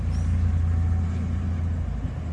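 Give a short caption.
Diesel locomotive engine running with a steady low rumble that swells and dips.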